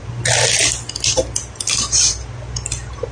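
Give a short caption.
A clear plastic bag rustling and crinkling in short bursts.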